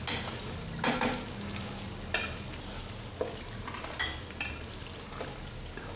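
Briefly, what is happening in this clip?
Chili sambal sizzling in oil in a stainless steel pot as it is stirred.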